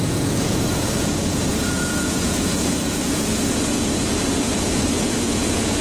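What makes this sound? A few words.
freight train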